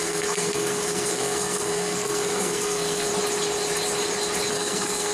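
Portable induction cooktop running with a steady hum and hiss as it heats the pan. Two light clicks come near the start.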